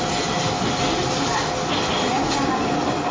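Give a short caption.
Hanshin 5500 series electric train: a steady hum from its equipment, with two constant tones over a low rumble and a few scattered clicks and knocks.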